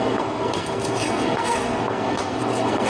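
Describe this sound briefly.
Kitchen knife chopping wrapped hard candies (Jolly Ranchers) in half on a plastic cutting board.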